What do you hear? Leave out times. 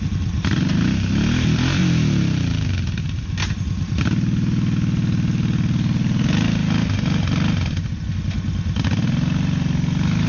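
ATV engine running while riding, revving up and easing off several times.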